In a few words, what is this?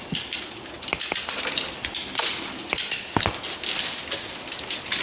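hand winch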